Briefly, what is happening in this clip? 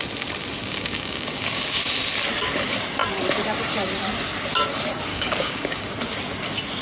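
Raw chicken pieces sizzling in hot oil with fried onion and tomato in an aluminium pot, just added to the masala for a chicken curry. A metal spoon stirs them.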